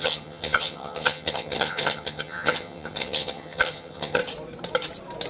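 Metal spoon stirring and knocking inside a steel tumbler, mixing chaat, with a short ringing clink about twice a second.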